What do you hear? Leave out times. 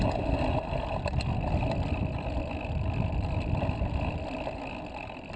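Mountain bike rolling along a dirt singletrack, heard from a camera mounted on the bike: a steady rumble of the knobby tyres on dirt with wind noise and a few light rattles and clicks.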